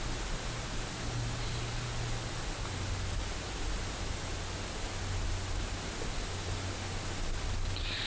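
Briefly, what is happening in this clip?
Steady hiss with a low electrical hum: the background noise of the recording, with no speech.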